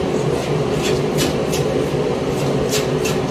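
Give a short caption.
A hand scraper scraping loosened old finish off a bathtub in short, irregular strokes, over a loud, steady mechanical hum.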